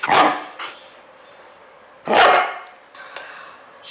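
Siberian husky barking twice, about two seconds apart, while playing with a plush toy.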